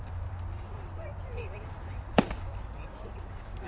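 A single sharp crack of a baseball impact about two and a half seconds in, over faint distant voices and a steady low rumble.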